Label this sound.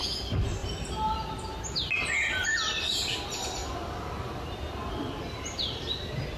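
canary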